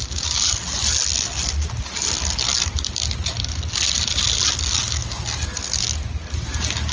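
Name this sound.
fingernail scratching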